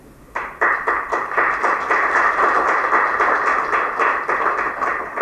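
An audience applauding: a sustained ripple of many hands clapping that starts about half a second in and dies away near the end.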